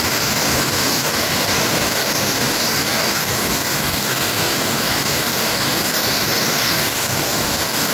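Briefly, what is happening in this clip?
Waterfall rushing steadily, its water cascading down a rock face into a pool.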